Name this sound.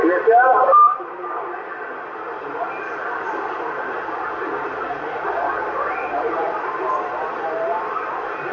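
radio receiver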